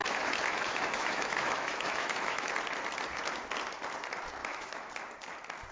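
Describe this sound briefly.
Audience applauding.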